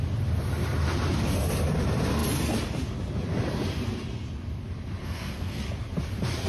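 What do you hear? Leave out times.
Loaded coal train cars rolling past close by: a steady rumble of steel wheels on rail, with repeated clacks and brief wheel squeals.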